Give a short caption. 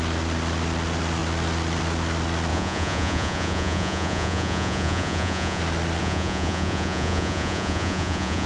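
Cessna 172's piston engine and propeller running at a steady cruise setting in flight, giving a loud, even drone that does not change.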